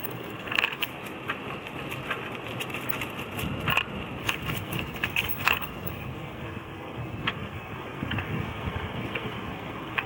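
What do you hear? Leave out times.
Cruiser bicycle rolling along a path, heard from a bike-mounted camera: steady rolling noise with frequent clicks and crackles as the tyres crunch over dry fallen leaves.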